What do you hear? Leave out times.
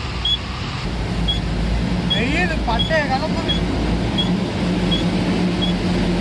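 Container lorry's diesel engine running steadily from inside the cab as the truck moves off.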